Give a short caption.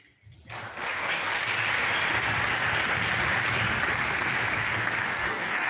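Audience applauding.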